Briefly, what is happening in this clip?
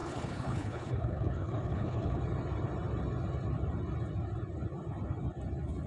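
Wind rumbling on the microphone over the steady wash of sea surf.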